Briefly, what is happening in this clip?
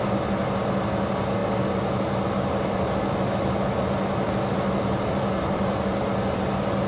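Electric table fan running steadily: an even rush of moving air with a low motor hum underneath.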